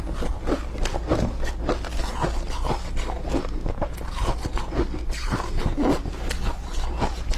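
Close-miked crunching of shaved ice: a metal spoon digging through the ice and mouthfuls being bitten and chewed, a dense, irregular run of crisp crackles.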